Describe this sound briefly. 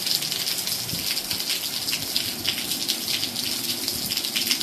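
Steady rain falling: a dense even hiss with many close raindrop ticks.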